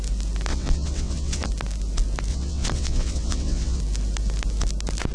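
Steady low electrical hum under faint hiss, with scattered sharp crackles and pops, about ten in all, the loudest a quick cluster near the end.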